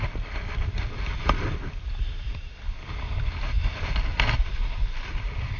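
Low rumble of wind and rubbing on a body-worn camera's microphone, with metal clinks of harness carabiners and lanyard gear; the sharpest clinks come about a second in and about four seconds in.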